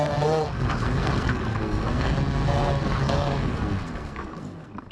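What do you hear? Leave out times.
RC model plane's engine running close to the onboard camera as the plane rolls across grass, its pitch rising and falling several times with the throttle.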